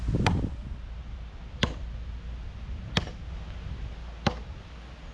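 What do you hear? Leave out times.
Knife chopping on a cutting board.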